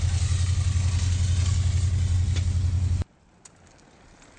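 A vehicle engine idles with a steady low hum, then cuts off abruptly about two and a half seconds in, leaving near quiet with a faint click.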